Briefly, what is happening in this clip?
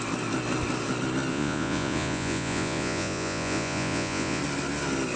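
Off-road motorcycle engine running as it is ridden along a trail, its pitch rising and falling with the throttle.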